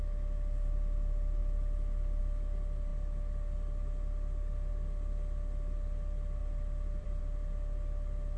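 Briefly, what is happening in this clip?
Cabin noise inside a NefAZ city bus: a steady deep rumble with a constant, even-pitched whine over it.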